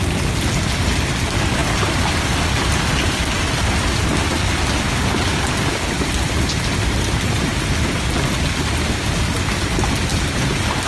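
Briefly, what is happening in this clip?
Steady heavy rain falling in a thunderstorm.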